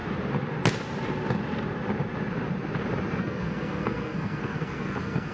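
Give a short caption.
Aerial fireworks shells bursting one after another, each a sharp boom with an echoing tail, over a continuous low rumble.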